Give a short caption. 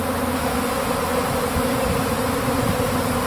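A large swarm of honeybees buzzing around a hive entrance: a loud, steady, dense hum of many bees flying at once.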